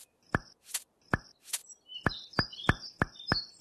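A rapid, even series of sharp clicks, about two a second at first and then about three a second, with short high chirps over them from about halfway.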